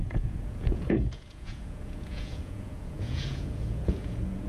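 Cardboard boxes and parts being handled: a few short knocks and thuds, the loudest about a second in, then a steady low rumble.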